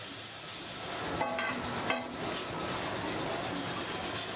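A steady hiss, with a short pitched sound about one and a half seconds in and a sharp click or knock just after two seconds.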